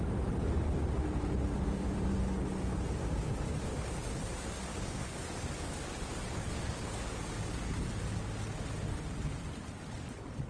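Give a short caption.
A boat engine running steadily under heavy wind buffeting on the microphone.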